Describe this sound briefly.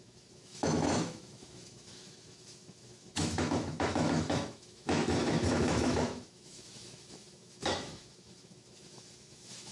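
Watermelon half and bowl being handled on a kitchen counter.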